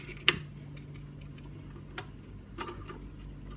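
Light clicks and taps of hands handling a small RC winch, its line and a hanging scale's hook: one sharp click about half a second in, then a few fainter ticks, over a faint steady low hum.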